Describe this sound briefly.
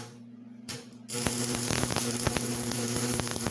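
Electric arc welding: the arc crackles and sputters over a steady electrical hum from the welding machine.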